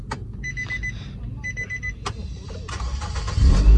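Dashboard warning chime of a Nissan Grand Livina beeping about once a second as the ignition key clicks round, then the 1.8-litre four-cylinder engine cranking on the starter and firing near the end.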